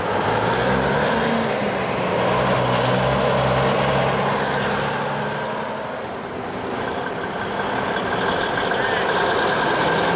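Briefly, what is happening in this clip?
Vintage trucks driving past one after another, their engines running.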